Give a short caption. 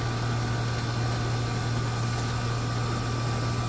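1985 Ruud central air conditioner's outdoor unit running: the Tecumseh compressor hums steadily under the whir of the condenser fan.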